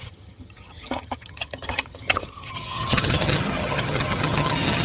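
Small engine of a motorized knapsack sprayer starting: a few scattered knocks and rattles, then about three seconds in it catches and runs loud and steady with a deep rumble.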